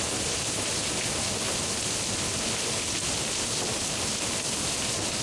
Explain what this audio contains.
Medium Rain Ambience edlarez vsnr
Medium Rain ambience _edlarez vsnr
raining, rain, weather, ambience, medium